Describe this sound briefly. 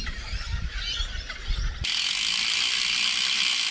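Wind rumbling on the microphone with faint bird chirps.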